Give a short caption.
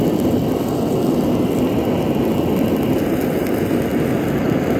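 Handheld gas torch hissing steadily as its blue flame sears pieces of pike conger on a wire rack.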